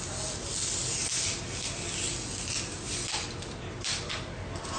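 Utility knife blade drawn through a thin white rice-box sheet on a tile floor: a light scraping hiss and several sharp, irregular clicks.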